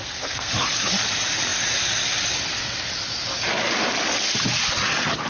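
Water spraying hard from a garden hose nozzle, a steady hiss that grows louder for a second or so about halfway through.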